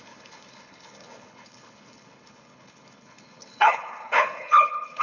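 A dog barks about four times in quick succession, starting near the end after a few seconds of faint background hiss.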